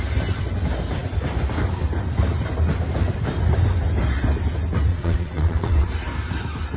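Covered hopper wagons of a freight train rolling past close by: steel wheels clattering on the rails over a steady rumble and hiss.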